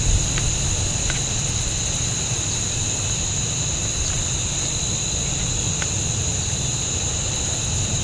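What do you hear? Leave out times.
Continuous high-pitched insect chorus holding two steady pitches, with a faint low rumble underneath.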